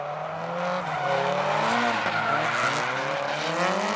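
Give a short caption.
Two drift cars sliding in tandem: their engines rev up and down again and again as the throttle is worked, over the screech of tyres spinning and sliding.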